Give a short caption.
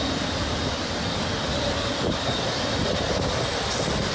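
Autorack freight cars rolling past on the rails, a steady rumble of wheels with a few sharp clanks scattered through it.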